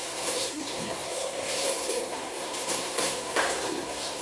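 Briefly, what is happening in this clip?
Battered banana slices deep-frying in oil in a wok, a faint steady sizzle, with scattered clicks and knocks as chopsticks turn them in the pan.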